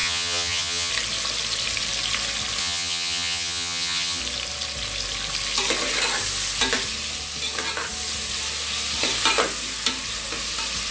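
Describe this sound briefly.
Hot oil sizzling steadily in an aluminium pressure cooker as chopped ginger, garlic, tomatoes and onions fry in it.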